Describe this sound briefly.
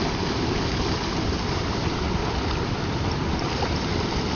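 Steady wind noise buffeting the microphone, over the wash of river water.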